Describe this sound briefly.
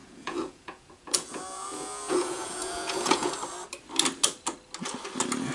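NEC VC-N20EU Betamax VCR loading and threading a cassette: sharp clicks and clunks from its mechanism and front-panel buttons.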